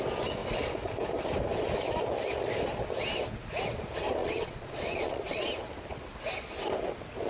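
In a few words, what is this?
RC car motor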